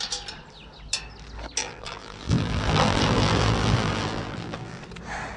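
Scattered clicking and rattling from the bicycle's mechanism. About two and a half seconds in, a loud rushing noise starts suddenly and fades away over a couple of seconds.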